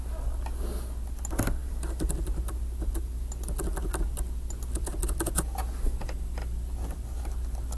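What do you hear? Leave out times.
Typing on a computer keyboard.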